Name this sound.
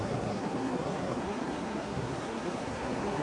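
ocean surf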